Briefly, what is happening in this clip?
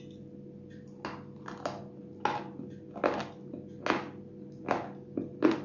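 Dry chunks of jasmine edible clay being bitten and chewed, crisp crunching.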